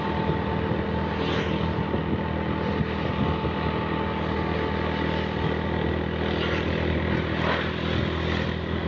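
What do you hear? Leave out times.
Engine of a road vehicle running steadily at cruising speed, heard from on board.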